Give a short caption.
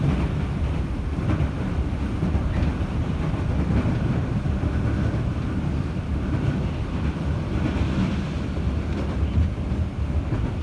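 Interior running noise of a JR 211-series electric train: a steady rumble of wheels on rail with occasional clicks over rail joints.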